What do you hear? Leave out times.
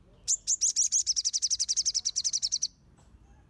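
Male olive-backed sunbird (sogon) singing.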